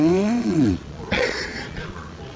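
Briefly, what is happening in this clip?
A woman snoring in her sleep.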